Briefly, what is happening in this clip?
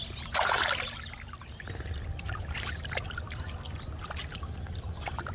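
A fish thrashing in shallow water.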